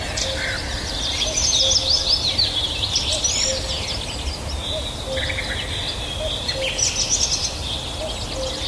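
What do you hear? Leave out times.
Several wild birds calling all through: fast high trills, short chirps and quick descending whistles, overlapping one another over a steady low background rumble.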